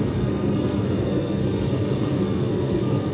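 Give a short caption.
Aircraft engines heard inside the cabin of a climbing airliner: a loud, steady drone with a strong low hum and a few faint whining tones.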